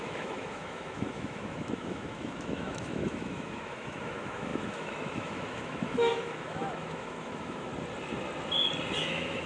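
Bus engines running in a garage yard, with one short horn toot from a departing bus about six seconds in.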